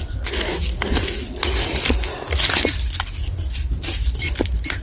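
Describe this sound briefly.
Irregular clicks and knocks of small hard objects clinking against each other, over a low steady rumble of handling or wind on the microphone.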